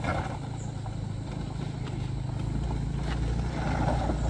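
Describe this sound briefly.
Vehicle engines running on a steep hill climb: a small pickup truck's engine hums low and steady, and a scooter climbs toward the microphone.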